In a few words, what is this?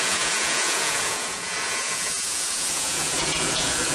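steam jet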